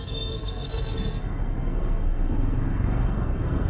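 Street traffic noise from motorbikes and scooters, a steady rumble with a thin high whine during the first second and a half.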